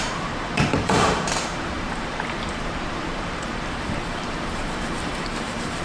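Four sharp taps or knocks in the first second or so, the last the loudest and ringing briefly, then only faint room hiss.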